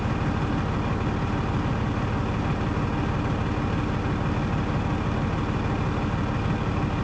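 Semi-truck diesel engine idling steadily: a low, even rumble heard from inside the truck's cab.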